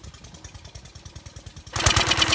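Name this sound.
engine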